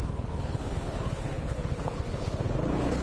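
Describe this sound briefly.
Motor scooter's engine running as it is ridden along a street and lane, with road and wind noise.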